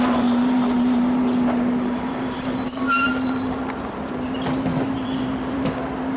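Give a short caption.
Large crowd of protesters marching along a street: a steady outdoor din of many people on the move.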